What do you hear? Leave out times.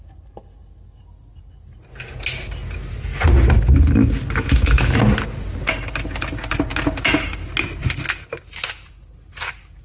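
Thick risotto being stirred in a nonstick pan with butter and cheese off the heat: a utensil scrapes and knocks against the pan through wet, sticky rice.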